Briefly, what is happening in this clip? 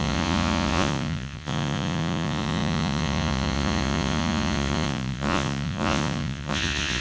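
KTM 350 SX-F's single-cylinder four-stroke engine running through an Akrapovic Evolution exhaust.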